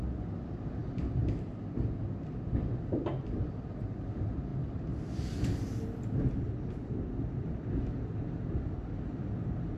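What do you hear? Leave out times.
Cabin sound of a Siemens Nexas electric suburban train running: a steady low rumble throughout.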